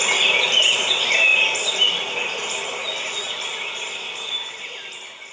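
Field recording of a natural soundscape: a dense chorus of insects trilling in pulses, with bird chirps over it. It fades out to silence near the end.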